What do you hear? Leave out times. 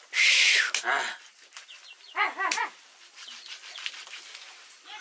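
A heavy curved knife chopping chicken pieces on a wooden chopping block, a few sharp chops.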